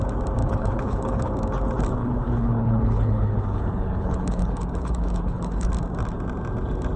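Car travelling at highway speed as picked up by a dashcam: steady road and engine noise with a low hum that shifts slightly in pitch, overlaid with frequent light ticks and rattles.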